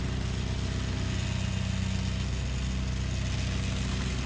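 A motor running steadily: an even, low engine-like hum with a constant hiss over it.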